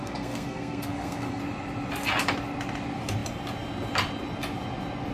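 A few faint, scattered clicks and taps over a steady low hum.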